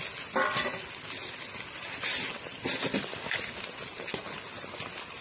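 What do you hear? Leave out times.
Tomato chutney sizzling faintly in a kadai, with a few clicks and scrapes of the ladle against the pan.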